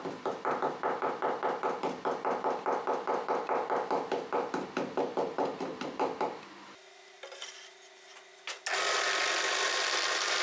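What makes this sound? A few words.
knocking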